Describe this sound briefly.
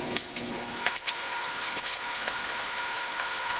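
Scattered light clicks and knocks of a metal bar clamp being handled and set across the chair legs, over a faint steady hum.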